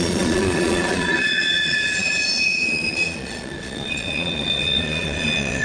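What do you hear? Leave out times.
CSX mixed freight train rolling past on the curve of a wye, its wheel flanges squealing in long, steady high tones that come and go over a continuous rumble of the cars.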